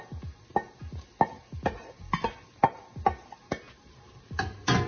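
A metal spoon knocking and scraping against a stainless steel bowl and pot as minced garlic and ginger are pushed into the pot: about a dozen sharp clinks with a short metallic ring, the loudest near the end. Onions sizzle faintly in hot oil underneath.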